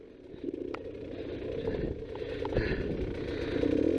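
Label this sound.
dirt bike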